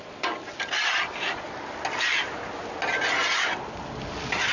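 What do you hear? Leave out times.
Rice being scraped, chopped and stirred across the steel top of a Blackstone flat-top griddle in many short, irregular strokes, with the food sizzling underneath.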